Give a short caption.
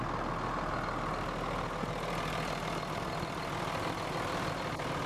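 Ford Aeromax truck's diesel engine running steadily at idle, heard up close in the engine bay beside the belt-driven accessories.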